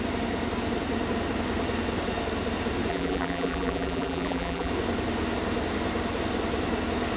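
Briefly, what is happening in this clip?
Band sawmill running steadily while sawing a sonokeling (Indian rosewood) log into slabs. A loud, even mechanical drone with several held tones.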